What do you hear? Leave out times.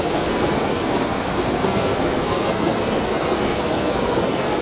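Fast-flowing water rushing across a road, a steady roar of water noise.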